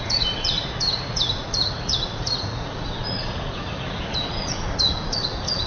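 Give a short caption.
Forest songbirds singing.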